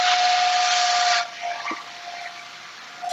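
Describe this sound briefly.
Worx 20-volt cordless blower running, a steady high motor whine over rushing air, blowing water off a metal tray.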